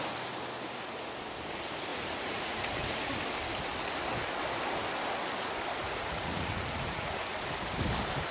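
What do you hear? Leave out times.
Outdoor rushing noise of wind and sea surf.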